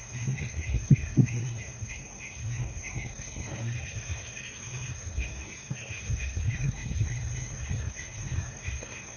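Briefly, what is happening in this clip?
Outdoor insect ambience: a steady high-pitched insect drone with rapid trains of chirping.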